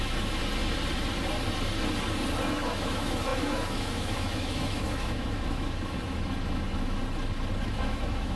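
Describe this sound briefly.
Diesel engine of a Hino Blue Ribbon RC monocoque bus running steadily.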